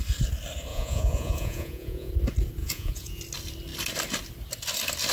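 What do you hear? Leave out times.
Dry twigs being handled and set alight in a makeshift tin stove.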